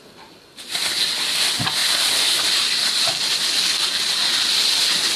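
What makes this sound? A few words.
plastic bag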